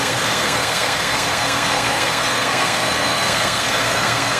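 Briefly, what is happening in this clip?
Excavator-mounted hydraulic top-hammer rock drill (Feel Engineering EX-Drill 400, T45 rods, 89 mm bit) drilling into rock: a steady, unbroken mechanical racket of rapid percussion as the rod bores in, with air flushing dust out of the hole.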